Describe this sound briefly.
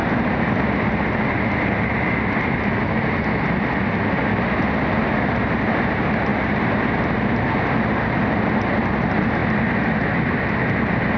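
Interior running noise of an N700-series Shinkansen train at speed, heard from inside a passenger car: a steady rushing rumble with a faint high tone over it.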